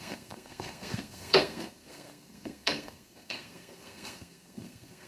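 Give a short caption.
Footsteps and handling noise of someone walking with the camera: scattered light knocks and rustles.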